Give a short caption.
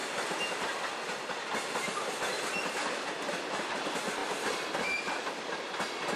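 Amtrak train's cars rolling slowly past, the wheels clicking and rumbling over the rail joints in a steady clickety-clack.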